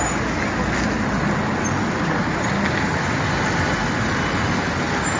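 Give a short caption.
Water left running from a tap or pipe onto the ground, a steady continuous rush, with faint voices behind it.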